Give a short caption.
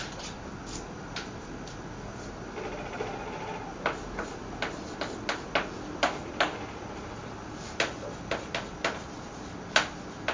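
Chalk writing on a blackboard: a run of sharp taps with a few short scratches as letters are formed.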